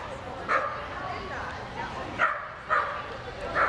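Shetland sheepdog barking during an agility run: short, sharp yaps, about five spread over four seconds, over a steady background.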